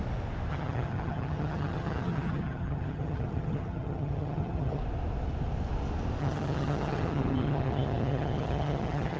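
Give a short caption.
Continuous road and traffic noise from a bike ride through city streets: a steady rumble, heaviest in the low end.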